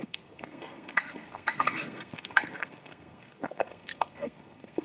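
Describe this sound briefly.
Close-miked eating sounds: a woman spooning up and chewing a creamy green dessert topped with crumbled chocolate cookie.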